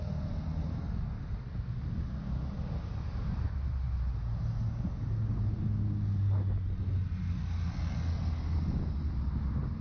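Street traffic heard from a moving bicycle: a motorcycle and cars running close by, with a steady low rumble and an engine hum that swells in the middle.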